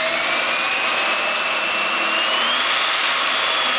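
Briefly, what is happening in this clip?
Power drill running in reverse with a left-hand drill bit in a broken steel bolt, the bit no longer catching as the loosened bolt backs out.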